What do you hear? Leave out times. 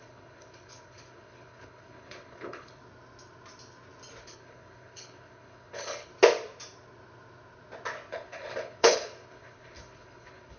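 Kitchen clatter of utensils and dishes being handled.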